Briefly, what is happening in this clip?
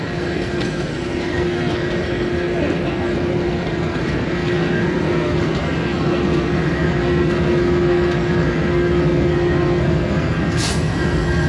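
Union Pacific passenger cars rolling slowly past on the track, a steady rumble of wheels on rail.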